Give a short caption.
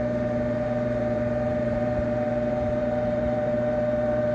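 KTX-I high-speed train's power car at the platform giving off a steady electrical hum and whine made of several held tones.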